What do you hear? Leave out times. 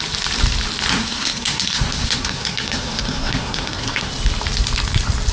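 Katuru murunga (agati) leaves frying in hot oil in an aluminium pan, a steady sizzle full of sharp crackles and pops, while a metal spoon stirs through them. They are being fried slowly on a low flame to turn crisp.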